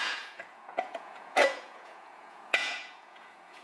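A kitchen knife being stabbed through a jar lid to punch holes: three sharp strikes, each followed by a short ring, plus a fainter one about a second in.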